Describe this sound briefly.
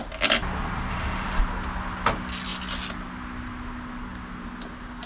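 Ratchet wrench clicking in short runs, with metal clinks, as the transmission cover bolts on a Honda Dio AF18 scooter are snugged down a half turn at a time. A faint steady hum sits underneath.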